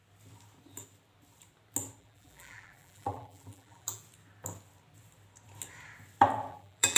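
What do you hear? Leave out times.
Steel fork mashing boiled potatoes in a ridged glass bowl: irregular clinks and scrapes of the fork against the glass, some ringing briefly.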